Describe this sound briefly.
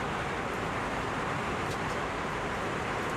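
Steady cabin noise of an Airbus A320-232 in flight: an even rush of airflow mixed with the sound of its IAE V2500 turbofan engines.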